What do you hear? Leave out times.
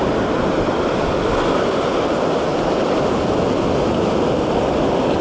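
Ocean surf washing in a steady rush around the shallows, with wind on the microphone.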